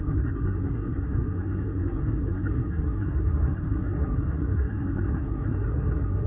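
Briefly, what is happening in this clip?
Motor vehicle running steadily, a continuous engine and road noise with a low hum.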